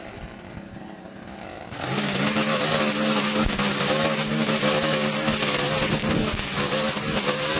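Gas string trimmer's engine dropping to a low idle, then opened back up to full throttle about two seconds in and running steadily while cutting tall grass.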